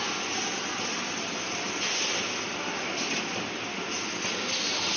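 Automatic solar panel framing machine running: a steady mechanical din broken by short, sharp hisses, the loudest about two seconds in and several smaller ones later.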